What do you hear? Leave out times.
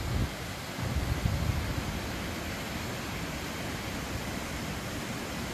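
Moss Force waterfall in spate: a steady rush of falling water.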